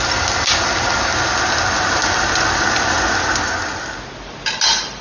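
Whisked eggs frying in olive oil in a pan, a steady sizzle with a few small pops. The sizzle cuts off about four seconds in, and a short knock follows near the end.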